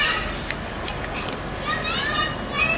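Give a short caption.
Outdoor background of children's voices, short high-pitched calls and shouts.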